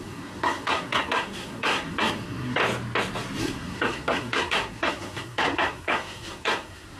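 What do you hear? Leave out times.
Chalk writing on a chalkboard.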